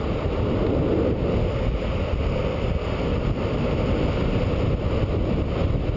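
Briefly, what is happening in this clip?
Longboard on Plasma B+ 78a 69 mm urethane wheels rolling fast downhill on asphalt: a steady, dense rumble of wheels on the road mixed with wind on the microphone.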